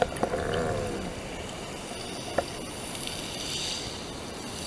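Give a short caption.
Underwater ambience picked up through a camera housing.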